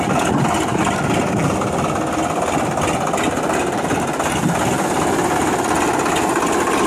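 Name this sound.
tractor engine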